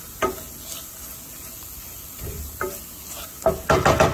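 Wooden spoon stirring a thick flour-and-onion roux in a stainless steel pan over faint sizzling. A few single knocks come first, then near the end a quick run of spoon strikes against the pan, about five a second, each with a short metallic ring.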